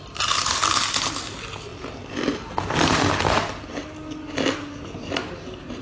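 Crunching of a large puffed cracker (kerupuk) being bitten and chewed, close to the microphone. There are two loud bouts of about a second each, followed by a few lighter single crunches.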